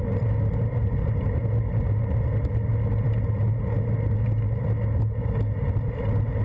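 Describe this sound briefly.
Steady, loud rumble and hum from a handlebar-mounted action camera on a bicycle riding over wet pavement: tyre and road vibration carried into the camera, with wind.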